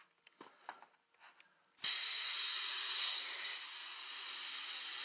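A few faint handling knocks, then about two seconds in a loud, steady rush of air starts suddenly with a high whine in it: forced air being blown into a deer's lungs to reinflate them.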